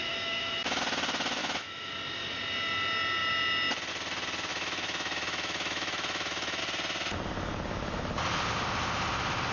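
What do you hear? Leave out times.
GAU-21 .50-caliber machine guns firing from a CH-53E Super Stallion in flight, over the helicopter's steady whine.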